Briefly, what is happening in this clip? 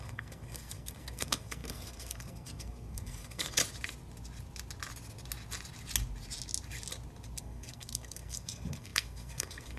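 Origami paper being creased, tucked and handled close to the microphone: scattered small crinkles, crackles and taps of paper under the fingers over a low steady hum.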